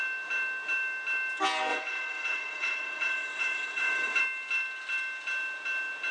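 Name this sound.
crossing bell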